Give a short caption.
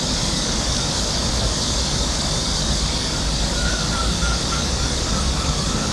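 Steady outdoor city ambience from high above the streets: an unbroken hiss with a low rumble underneath, with no firecracker pops.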